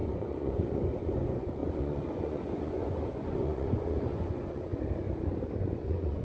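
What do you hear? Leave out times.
Motorcycle engine running steadily while riding along a road, with a low hum and rushing road noise.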